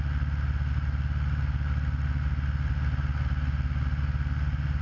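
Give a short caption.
Aeronca light aircraft's piston engine and propeller in steady flight: a constant, unchanging drone, strongest in the low end.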